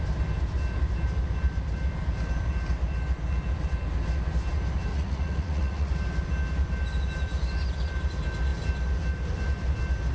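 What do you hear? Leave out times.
BNSF diesel-electric freight locomotives passing close as they pull a departing train, with a heavy, steady engine rumble and a thin, steady high whine over it.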